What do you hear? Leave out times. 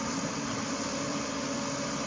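Komatsu PC200 excavator's diesel engine running steadily under load, with scattered knocks and clatters as bucketloads of dirt and rock drop into the steel bed of a dump truck.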